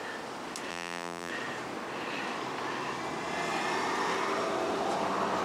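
Steady engine and road noise of a passing vehicle, building gradually over several seconds, with one sharp click about half a second in.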